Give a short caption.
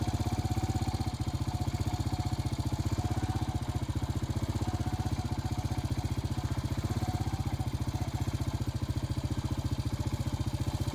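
A motor running steadily, with a low hum and a higher tone that wavers slowly in pitch.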